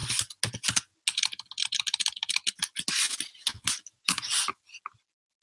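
Typing on a computer keyboard: quick, irregular key clicks that thin out to a few scattered taps near the end.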